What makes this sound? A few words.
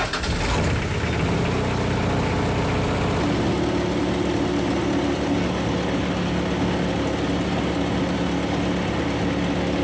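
boat engine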